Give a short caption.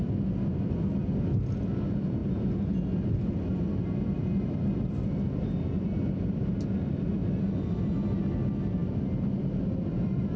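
Cabin noise of a Boeing 737-800 taxiing, its CFM56 engines near idle: a steady low rumble and hum.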